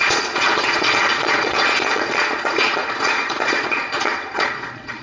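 Audience applauding: dense clapping that starts all at once and fades away over about five seconds.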